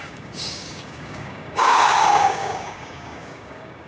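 A man takes a faint breath in, then lets out one loud, sharp breath about two seconds in that fades over about a second.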